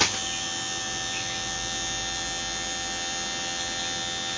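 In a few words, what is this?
electric motor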